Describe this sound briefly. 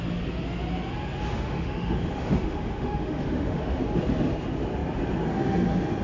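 SEPTA Market-Frankford Line train (M-4 cars) pulling out of the station.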